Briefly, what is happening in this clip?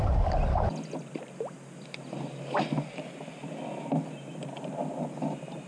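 A fishing kayak on open water picked up by its onboard camera.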